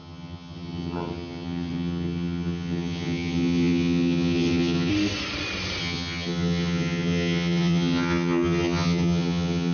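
Small engine of a homebuilt ride-on vehicle running under load and rising in pitch. It eases off a little past halfway, then comes back louder and pulls again before fading near the end.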